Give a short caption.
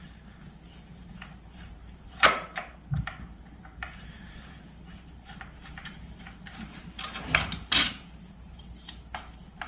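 Scattered small clicks, taps and scrapes of a screwdriver undoing the screws of a wall socket's faceplate and easing the plate off its back box.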